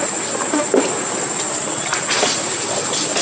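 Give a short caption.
Insects keep up a steady high-pitched buzz.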